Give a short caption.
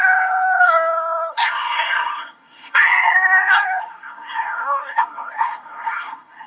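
Chihuahua howling.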